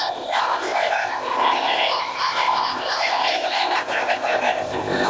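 Crowd chatter: many voices talking and calling over one another at once.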